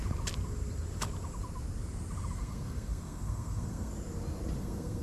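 Outdoor ambience picked up by a camera sitting on the ground: a low steady rumbling noise with faint short chirping trills now and then. Two sharp clicks come about half a second and just over a second in.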